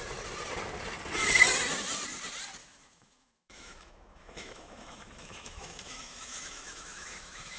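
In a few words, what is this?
dirt bike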